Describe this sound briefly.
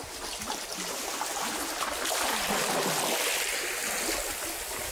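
Small sea waves washing in over a rocky shore, with trickling water.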